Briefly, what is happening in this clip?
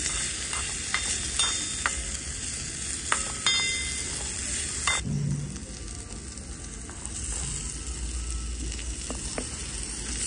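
Onions, tomatoes and spices sizzling in a miniature wok over a small wood fire, a steady frying hiss with a few sharp clicks.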